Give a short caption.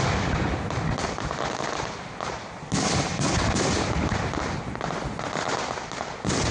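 Fireworks display.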